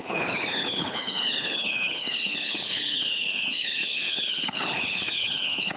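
Fireworks display: a rapid string of whistling fireworks, their whistles overlapping one after another and gliding down in pitch, with a few sharp bangs about half a second in and again near the end.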